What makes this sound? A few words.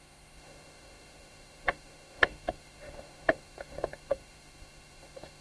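clicks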